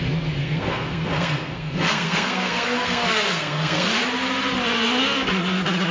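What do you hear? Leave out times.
Osella FA30 sports-prototype race car's engine revving hard through a slalom course.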